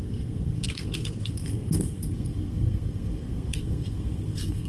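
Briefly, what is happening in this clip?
Small plastic clicks and scrapes from handling and fitting parts on a plastic HO-scale model locomotive body.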